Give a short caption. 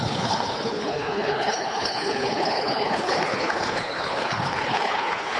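Basketball game sounds in a sports hall: a basketball bouncing on the wooden court under a continuous mix of voices from players and spectators.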